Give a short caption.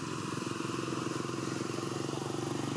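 A motor engine running steadily.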